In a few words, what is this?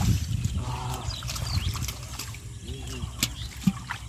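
water splashing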